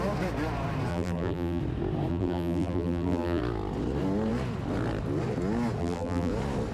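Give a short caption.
Dirt bike engine revving up and down over and over.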